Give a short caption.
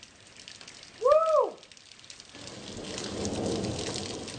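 Steady rain falling.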